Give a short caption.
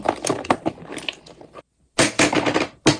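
Fidget toys being handled and set down on a wooden tabletop: irregular sharp clicks and knocks.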